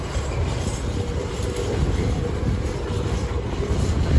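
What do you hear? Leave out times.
Freight train of container flat wagons, mostly empty, rolling past on the track.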